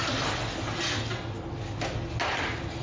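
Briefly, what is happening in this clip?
A handful of scattered knocks and bumps from objects being handled.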